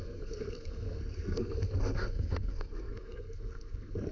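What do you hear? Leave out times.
Muffled underwater sound from a submerged camera while snorkeling: a steady low rumble of water moving around the microphone, with gurgling and crackling on top.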